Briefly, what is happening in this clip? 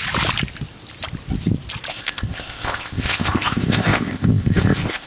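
Hands splashing and scooping in shallow muddy water while grabbing at an eel, in irregular splashes and sloshes.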